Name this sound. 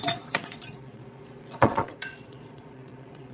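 measuring spoons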